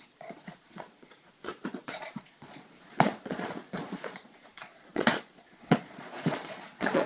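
A shipping package being opened by hand: irregular scraping and rustling of cardboard and packing, with a few sharp snaps, the loudest about three and five seconds in.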